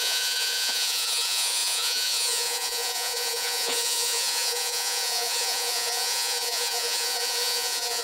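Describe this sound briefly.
High-speed rotary tool grinding inside a cylinder head's port, porting the head: a steady motor whine, with the grinding pitch wavering as the bit bears on the metal.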